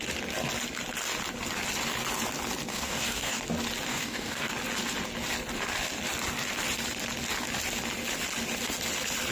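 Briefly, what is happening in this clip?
A plastic courier mailer bag and bubble wrap crinkling and crackling in the hands as the parcel is opened: an irregular run of rustling with sharper snaps now and then.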